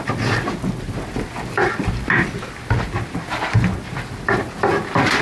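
Knife cutting a peeled pineapple on a cutting board: a series of irregular knocks of the blade through the fruit onto the board, the sharpest about two and a half seconds in.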